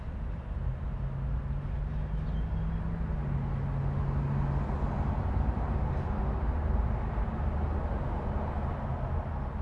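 Road traffic at a busy intersection: cars and trucks running with a steady low engine hum and rumble. The noise swells through the middle, and there is a brief knock near the end.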